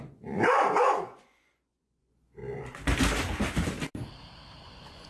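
Dog barking twice in quick succession about half a second in. After a pause comes a loud burst of noise lasting about a second and a half.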